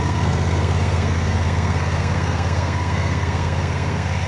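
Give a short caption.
Kohler engine of an Exmark Turf Tracer walk-behind commercial mower running steadily at an even speed, with a deep, unchanging hum.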